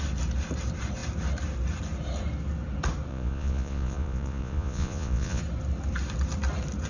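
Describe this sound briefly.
A knife sawing and cutting through a rack of barbecued ribs on a wooden cutting board: repeated rubbing strokes of the blade.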